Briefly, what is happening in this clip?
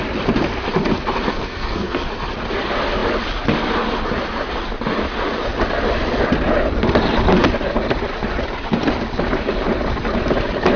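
Summer toboggan sled running down a trough track: a loud, steady rumble and scraping of the runners in the channel, with frequent knocks and clatters as it takes the bends.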